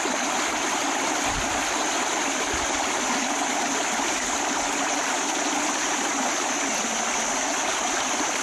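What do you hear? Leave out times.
Shallow rocky stream flowing over stones in a small cascade: a steady, unbroken splashing of water.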